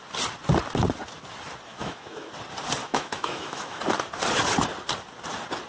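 Footsteps crunching and rustling through dry leaf litter and undergrowth, irregular, with the heaviest steps about a second in.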